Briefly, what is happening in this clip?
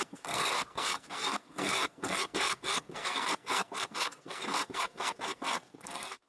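A flat wood chisel scraping a hardened polyurethane finish off a wooden tabletop along the grain.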